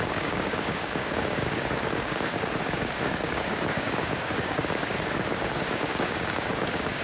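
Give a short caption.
Heavy rain falling steadily on a wet forest floor with puddles, an even, unbroken hiss of drops.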